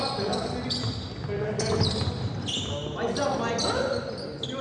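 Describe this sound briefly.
Basketball game in an echoing gym: a ball bouncing on the hardwood court and players calling and shouting.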